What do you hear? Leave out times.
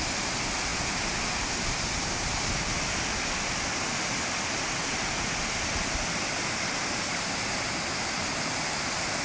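Elappally Waterfall rushing steadily over rocks, a continuous roar of falling water.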